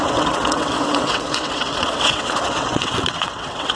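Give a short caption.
An engine running steadily.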